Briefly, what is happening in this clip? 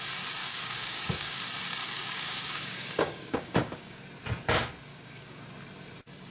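Green beans and garlic sizzling in hot olive oil in a sauté pan.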